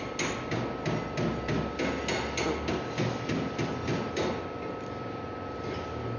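A quick, even series of sharp taps, about three a second, that stops about four seconds in, over a faint steady high whine.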